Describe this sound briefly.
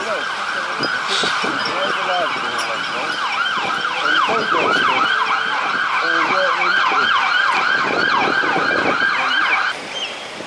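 Emergency vehicle siren.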